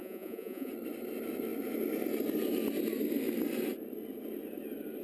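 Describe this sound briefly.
EssOne sound module playing a simulated truck diesel engine through the small speaker of a Tamiya CC-01 Unimog RC model as it drives.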